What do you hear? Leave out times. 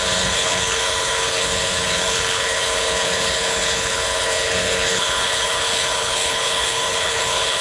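Dr. Pen electric microneedling pen running with a faint, steady motor buzz as its needle cartridge is worked over the skin of the cheek.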